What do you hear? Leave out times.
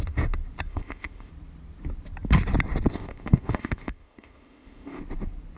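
Handling noise from a hand gripping and adjusting the camera.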